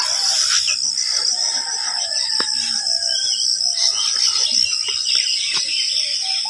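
A steady, high-pitched insect drone, like crickets, with faint, scattered bird calls.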